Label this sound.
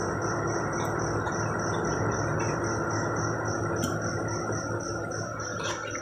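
cricket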